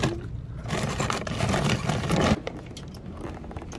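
Plastic water bottles pulled from a shrink-wrapped case: the plastic film and bottles crinkle for about a second and a half, with sharp clicks and knocks as they are handled. Fainter rustles and ticks follow as the bottles are set in a bucket.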